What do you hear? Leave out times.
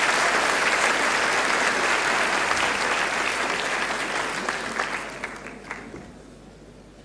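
Audience applauding steadily.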